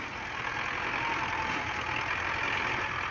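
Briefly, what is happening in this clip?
Tractor diesel engine running steadily under load, hauling a heavily loaded sugarcane trolley.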